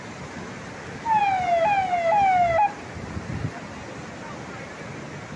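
A siren sounding three quick falling sweeps, each dropping in pitch and jumping back up, for about a second and a half, over a steady rush of wind and rain.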